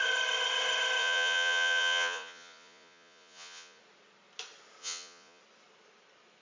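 Z3032 radial drill's arm elevation motor and gearing running with a steady whine as the arm travels on the column, stopping abruptly about two seconds in. A few soft clicks follow.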